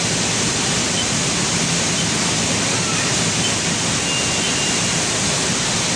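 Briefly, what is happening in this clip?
Machine-shop noise in a robotic lathe-tending cell.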